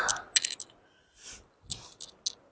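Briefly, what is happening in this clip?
A woman in pain sighing.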